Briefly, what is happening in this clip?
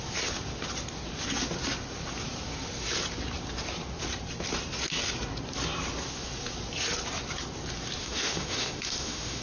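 Thick green slime being kneaded, poked and stretched by hand: irregular sticky pops, crackles and tearing sounds.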